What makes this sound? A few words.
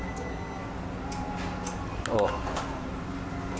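dryer door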